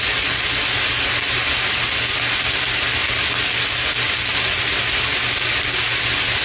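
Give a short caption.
Thinly sliced beef simmering and sizzling in a soy, sake and mirin sauce in a Lodge cast-iron skillet.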